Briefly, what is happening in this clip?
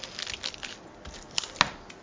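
Garlic bulbs broken apart and the cloves peeled by hand on a wooden cutting board: dry papery skins crackling and tearing, with many sharp clicks and knocks on the board throughout.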